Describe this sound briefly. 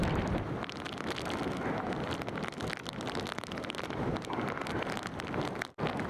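Storm wind from a hurricane's outer bands buffeting the microphone over heavy surf breaking on the beach.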